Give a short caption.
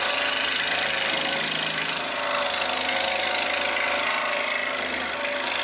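Scroll saw running and cutting through 3/4-inch wood stock with a Pegas No. 9 modified-geometry blade.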